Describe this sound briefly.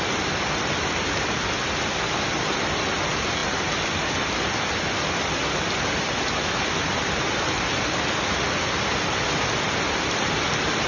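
Steady rain falling on broad leaves and wet, puddled ground, an even unbroken hiss.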